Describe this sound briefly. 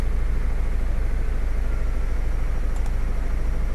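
A loud, steady low hum, unchanging throughout, with a few faint clicks scattered through it.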